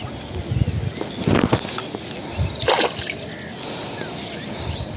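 Shallow paddy water sloshing and splashing as a fishing net is hauled through it by hand. Two louder, sharp splashes stand out, about one and a half seconds in and again at about three seconds.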